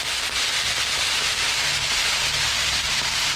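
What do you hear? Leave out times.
Rice and vegetables sizzling steadily on a hot propane flat-top griddle, freshly dressed with soy sauce and sesame oil.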